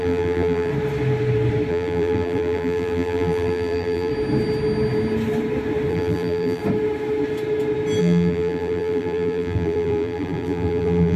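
Moderus Beta MF20AC tram running, with a steady whine over its running noise. Near the end a second tone rises in pitch.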